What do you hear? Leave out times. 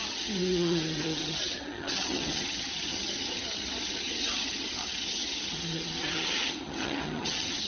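Airbrush spraying paint, a steady hiss of compressed air that cuts out briefly several times as the trigger is let off and pressed again.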